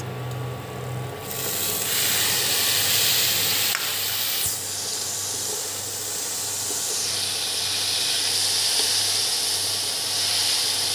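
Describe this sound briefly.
Chopped spinach sizzling in hot oil in a kadhai.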